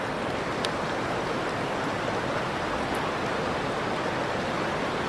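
Steady rush of a fast-flowing mountain stream running over rocks, with one light click about half a second in.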